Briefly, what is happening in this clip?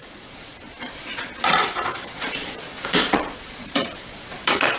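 Metal detector shaft rods and packaging being handled in an open cardboard box: rustling with about five sharp clacks as the rods knock against the box and are laid down on a table.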